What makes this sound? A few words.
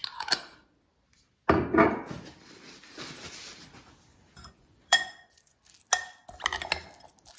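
utensil on bowl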